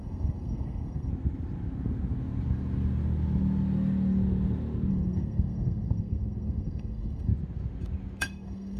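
Low engine rumble from a running motor vehicle, swelling about two and a half to four and a half seconds in, with one sharp click near the end.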